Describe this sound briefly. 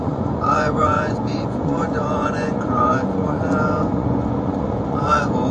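Voices chanting psalms on a near-monotone recitation tone, in short phrases, over a steady low rumble of road noise inside a moving car.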